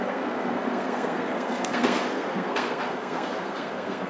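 Steady room noise, an even hiss with no speech, broken by a few faint soft clicks or rustles near the middle.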